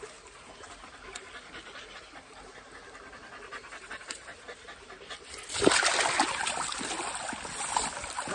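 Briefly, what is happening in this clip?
Shiba Inu dog panting in a fast, even rhythm.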